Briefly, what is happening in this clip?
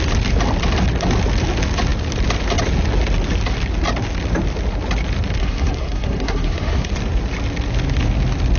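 Heavy rain on a moving vehicle, heard from inside the cab, over the low rumble of the engine and tyres on a wet dirt road.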